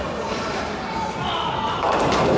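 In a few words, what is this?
bowling ball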